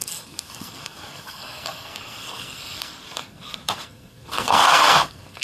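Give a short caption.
Clear plastic blister packaging being worked open and pulled apart by hand, crinkling and crackling.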